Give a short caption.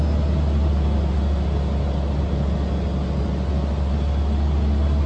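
Inside a moving city transit bus.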